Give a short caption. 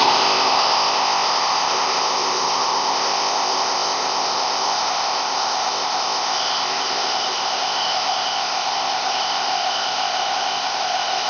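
Electric router switched on and running at a steady high whine while its bit cuts a radius profile into a sanding drum.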